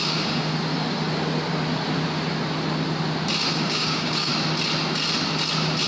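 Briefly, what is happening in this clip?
Steady machinery drone and low hum of a hot-dip galvanizing plant.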